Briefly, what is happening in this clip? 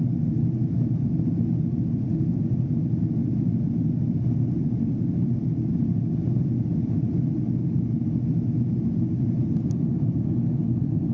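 Jet airliner cabin noise while climbing out after takeoff: a steady, even rumble of engines and rushing air, heavy in the low end.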